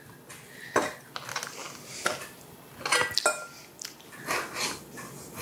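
Kitchen utensils and dishes knocking and clinking: a handful of separate knocks, with a few brief ringing clinks around the middle.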